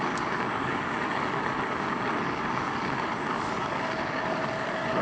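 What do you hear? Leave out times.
Bernz-O-Matic propane hand torch firing into a small pipe furnace: a steady roar of flame.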